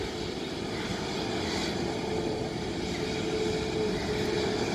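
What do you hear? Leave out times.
Airbus A320neo's jet engines running at taxi power: a steady whine over a low rumble, growing gradually louder as the airliner taxis closer.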